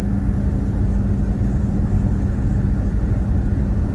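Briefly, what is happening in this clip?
Container ship under way: a steady low rumble of its engine and machinery, with a constant hum riding on it.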